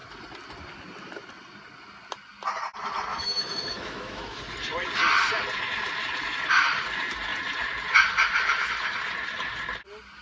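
OO gauge model diesel locomotive running through a scissors crossover, its electric motor whirring, louder from about two and a half seconds in and dropping away near the end. Television voices are heard behind it.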